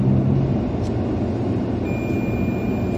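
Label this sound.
car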